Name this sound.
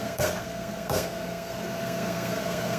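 slime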